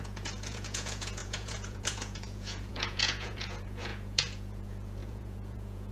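A deck of tarot cards being shuffled by hand: a fast run of quick clicks and flicks, with a single sharper tap a little after four seconds.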